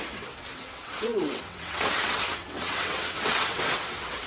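Plastic packing wrap and a large cardboard box crinkling and rustling as the box is handled and lifted upright, with two louder crinkling bursts about two and three and a half seconds in.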